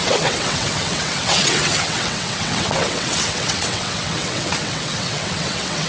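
Steady high-pitched insect drone, with a couple of faint short ticks about two and a half and three and a half seconds in.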